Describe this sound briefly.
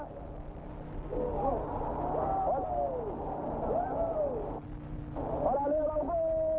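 Football match broadcast: stadium crowd noise under short bursts of excited commentary.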